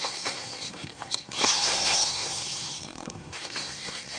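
Fly reel clicking, then about one and a half seconds in a loud buzz lasting over a second as line runs off the reel against its click drag.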